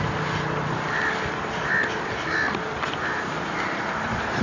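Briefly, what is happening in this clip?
Crows cawing repeatedly in short calls, over the squelch and thud of wet mud being scooped and packed by hand.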